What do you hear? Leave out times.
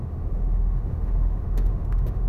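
Inside a DAF truck's cab rolling over a road paved with tiles: a steady low rumble from the engine and tyres.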